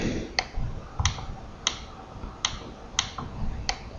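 Computer mouse clicking: about six faint, separate clicks about half a second apart, repeated presses on a setting that does not respond.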